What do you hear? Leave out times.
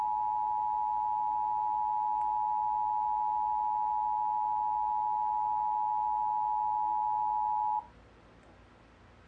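Emergency Alert System attention signal played from a television.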